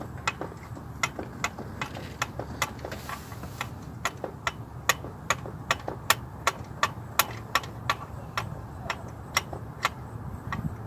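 Socket ratchet clicking in a long, steady run of sharp ticks, about three a second, as it works a 14 mm starter mounting bolt.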